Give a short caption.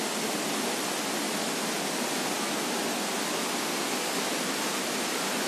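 Rushing water of a rocky hill stream cascading over boulders, a steady, even hiss.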